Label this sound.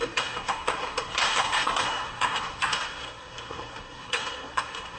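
radiator parts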